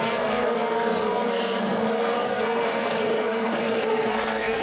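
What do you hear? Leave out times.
Engines of several small racing boats running flat out at once, a steady, unbroken engine whine with slight wavering in pitch.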